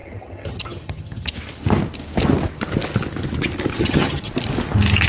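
A quick run of clicks, taps and rustles, with a low steady hum coming in near the end.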